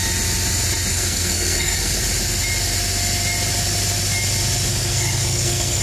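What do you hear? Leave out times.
Metro-North GE Genesis P32AC-DM diesel locomotive's V12 engine working hard as the train pulls away, a heavy low drone that grows louder and belches thick diesel smoke.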